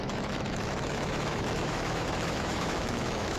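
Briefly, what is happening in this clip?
Car engine and road noise heard inside the cabin while lapping a race circuit, recorded on a microphone set too sensitive, so it is very loud and sounds distorted.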